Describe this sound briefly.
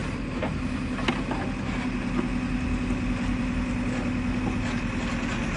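Diesel engine of a backhoe loader running steadily as its bucket digs soil and mud out of a drainage canal, with a few light knocks.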